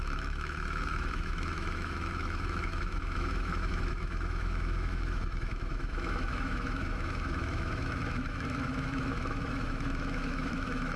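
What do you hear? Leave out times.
Cessna 150's four-cylinder Continental O-200 engine and propeller running steadily at full takeoff power, heard from outside the cabin under the wing, during the takeoff roll and lift-off.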